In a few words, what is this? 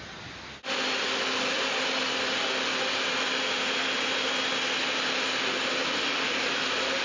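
pipe threader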